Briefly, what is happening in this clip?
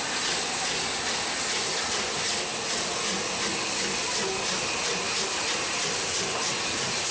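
Bulleid Battle of Britain class three-cylinder Pacific steam locomotive running past with its coaches: steam exhaust and hiss over a steady clatter of wheels on the rails.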